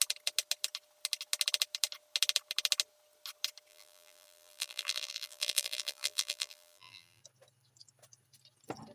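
Kitchen knife chopping carrots into thin strips on a wooden cutting board, in quick runs of sharp taps against the board. The chopping stops about six and a half seconds in, leaving a low steady hum with one short knock.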